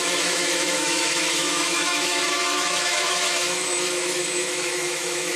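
Mini quadcopter's four small 10 g brushless motors and propellers whining in flight, several steady pitches over a hiss. It grows louder and brighter from about half a second in, then drops back sharply near three and a half seconds in.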